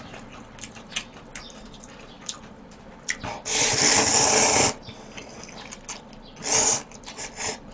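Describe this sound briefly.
Instant ramyeon noodles being slurped and chewed.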